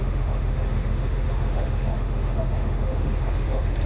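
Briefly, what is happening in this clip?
Loud, steady low rumble from amateur phone footage, with faint voices underneath.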